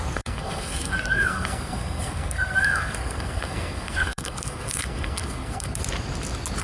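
A bird's short whistled call, rising and then dropping in pitch, comes three times over a faint steady high tone. In the second half comes a string of sharp clicks and snaps, loudest a little before the end.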